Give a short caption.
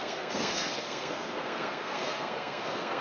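Steady rushing noise of wind blowing outdoors, with a few brief swishes.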